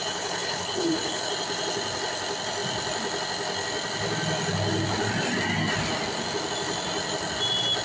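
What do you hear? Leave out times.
Electric nebulizer air compressor running with a steady hum, driving the mask's medicine cup during a nebulizer treatment.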